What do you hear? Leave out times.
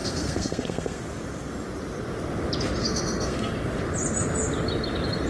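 Steady rush of surf breaking on the beach and wind on the microphone.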